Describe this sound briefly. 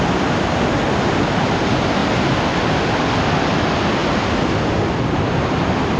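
Steady rushing noise with no distinct events.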